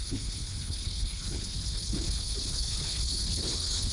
Hsing Tian Kong, Beitou - in front of the temple
in front of the temple Sony PCM D50 + Soundman OKM II